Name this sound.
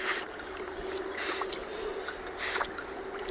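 paddle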